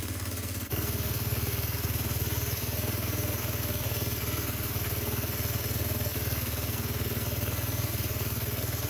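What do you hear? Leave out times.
Honda XR100R's small air-cooled single-cylinder four-stroke engine idling steadily.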